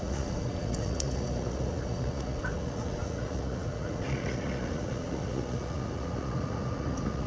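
Steady outdoor background hum: low, even noise with a faint constant tone running through it, and no barking or voices.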